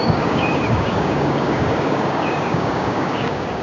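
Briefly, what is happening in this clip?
Outdoor ambience.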